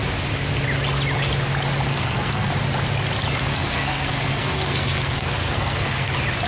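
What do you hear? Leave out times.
Water pouring steadily from an inflow pipe into a small garden pond, a continuous trickling splash over a low hum.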